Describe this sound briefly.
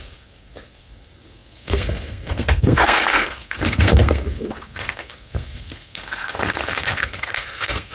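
Paper cups being crumpled and torn by hand: dense crinkling and crackling.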